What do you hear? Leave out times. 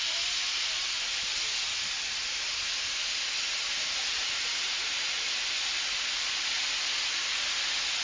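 Steam locomotive venting steam.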